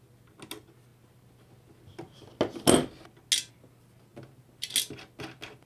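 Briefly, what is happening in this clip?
Small metal clicks and clinks as a wrench works the hex nuts and washers off the potentiometer shafts of a Pioneer DJM-400 mixer's top plate, and the loose parts are set into a metal tray. The clicks come irregularly.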